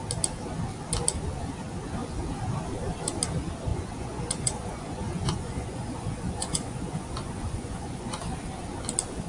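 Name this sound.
computer mouse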